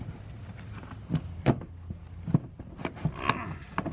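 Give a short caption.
Irregular clicks, knocks and scrapes of a Chevy 1500's fuel pump module being worked loose by gloved hands and pulled up out of the fuel tank opening.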